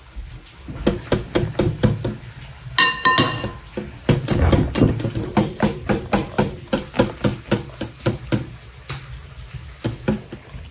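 Wire whisk beating eggs in a glass bowl, its wires clicking against the glass about five times a second. About three seconds in there is a short ringing clink of metal on glass, and the strokes slow and fade near the end.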